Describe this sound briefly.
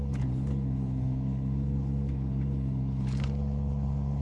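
Diesel engine of a 1.5-tonne mini digger running steadily under hydraulic load while the bucket digs soil, with a few sharp knocks and scrapes of the bucket against earth and stones.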